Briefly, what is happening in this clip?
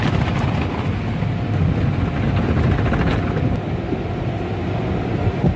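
Automatic car wash heard from inside a car's cabin: water jets spraying and beating on the glass and body over a steady low rumble.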